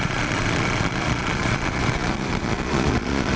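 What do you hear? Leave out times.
KTM Duke motorcycle engine heard from a microphone on the bike while riding, its pitch rising several times as it accelerates and easing off in between. A steady rush of wind noise runs under the engine.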